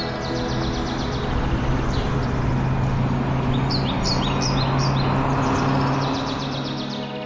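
Road traffic noise with a steady low engine hum, and birds chirping and trilling over it.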